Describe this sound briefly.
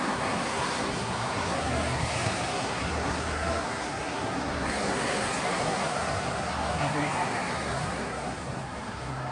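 Road traffic on a damp street: a steady low engine hum with tyre hiss from passing cars, swelling and fading as each goes by.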